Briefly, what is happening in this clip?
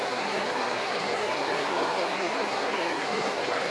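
Steady rushing of flowing water, as from a nearby stream or river, with no break.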